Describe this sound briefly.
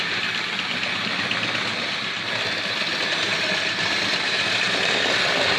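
Hornby 00-gauge model locomotives hauling a train of wagons round the track: a steady whirr of small electric motors with the fine clatter of wheels on rail, growing louder and fading again several times as the train passes close by.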